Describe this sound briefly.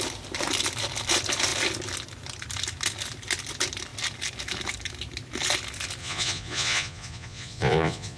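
Irregular crinkling and rustling of packaging as a new handbag is unwrapped and handled, with a few sharper clicks.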